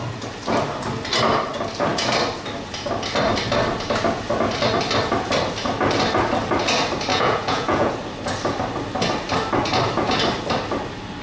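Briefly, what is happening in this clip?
Wire whisk beating egg into thick choux pastry dough in a stainless steel saucepan: a fast, uneven run of metal clinks and scrapes against the pan, with sharper knocks now and then.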